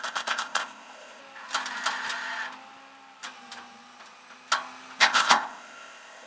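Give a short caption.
Irregular metallic clanks, clicks and rattles from tie-down hardware being worked at the front wheel of a rollback tow truck's bed, coming in bursts with short gaps. A steady low hum runs underneath.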